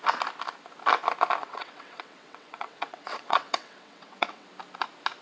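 Hands handling a small circuit board and plastic parts on a workbench: irregular short scratchy rattles and several sharp clicks.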